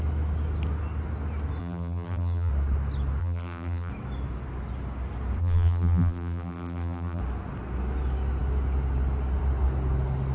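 Steady low city traffic rumble with small birds chirping now and then, and a brief low bump about five and a half seconds in.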